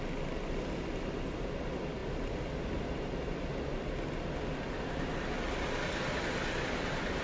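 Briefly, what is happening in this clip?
Steady road and traffic noise from a car moving slowly in city traffic, heard from inside the car.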